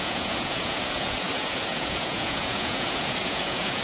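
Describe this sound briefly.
A waterfall in spate: a heavy flow of muddy water rushing steadily down broad stepped rock ledges, the sound of water at high flow.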